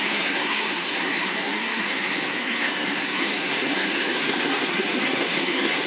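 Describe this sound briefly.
Passenger coaches of a departing diesel-hauled train rolling past on the rails: a steady wheel-and-track running noise that grows gradually louder as the train gathers speed.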